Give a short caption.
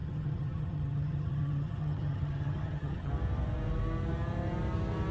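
Hovercraft lift fan driven by a hydraulic motor.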